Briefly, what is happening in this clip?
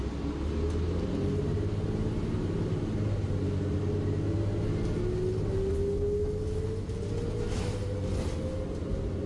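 Compressed-natural-gas city bus heard from inside the cabin.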